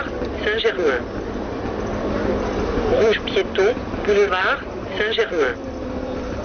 machine bd St-Germain RadioFreeRobots
Paris, France